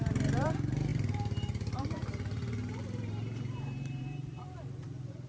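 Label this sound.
motorcycle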